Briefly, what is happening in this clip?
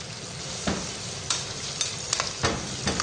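Chicken pieces sizzling in hot oil, frying uncovered until golden.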